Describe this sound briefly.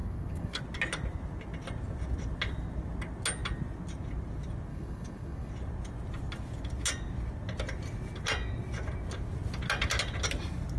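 Scattered sharp metallic clicks and taps of pliers working at a cotter pin on a truck's drum-brake shoe assembly, at irregular intervals over a steady low rumble.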